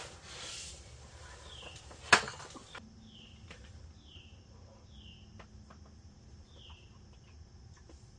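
Utensil clicking and scraping against an aluminium mess tin while eating, with one sharp clink about two seconds in and small ticks after. Behind it, a short falling chirp repeats every second or so.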